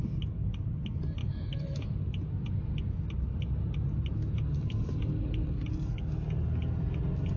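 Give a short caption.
Road and engine rumble inside a BMW 4 Series cabin on the move.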